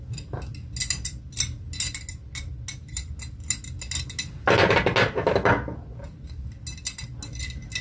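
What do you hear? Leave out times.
Metal belt buckles and hardware being handled on a wooden tabletop: scattered light clicks and clinks of metal against metal and wood as a buckle is swapped on a leather belt.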